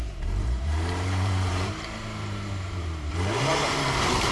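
Small Suzuki 4x4's engine revving hard as it drives at a muddy uphill trail, the revs rising and falling with a dip about two seconds in. Near the end a harsh rush of spinning tyres and flung mud joins the engine as the revs climb again.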